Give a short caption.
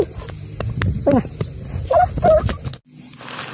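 A few short cries that fall in pitch.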